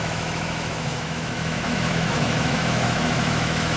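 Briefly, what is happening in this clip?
Engine of an Alpha Boats FX6 aquatic weed harvester running steadily as the paddle-wheel craft moves through the water.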